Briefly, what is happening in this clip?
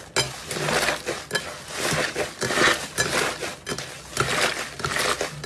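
Hands pressing and kneading a thick, air-filled fluffy slime, giving a dense run of crackling, popping and squelching as the trapped air escapes.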